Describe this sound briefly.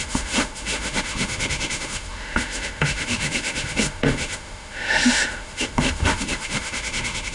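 Rembrandt soft pastel stick rubbing and scratching across textured pastel paper in many short strokes, laying colour into the foreground.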